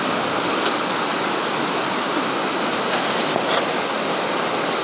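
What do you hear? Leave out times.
River water rushing steadily past a gravel bank, an even hiss.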